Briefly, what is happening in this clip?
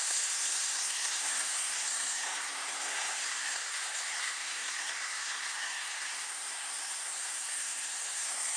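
Tyco GG1 model electric locomotive running with its freight cars on the track: a steady whir of the small motor with the rattle of wheels on rails, swelling a little as it passes close by.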